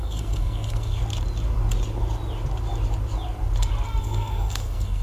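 A plastic opening card prying along the seam of a Poco X3 NFC's glued back glass, giving a few sharp clicks as it works through the adhesive. Under it there is a steady low hum, and chickens cluck faintly in the background.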